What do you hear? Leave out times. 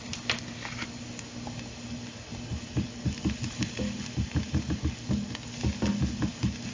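Ginger, onions and garlic sizzling steadily in hot oil in a nonstick wok.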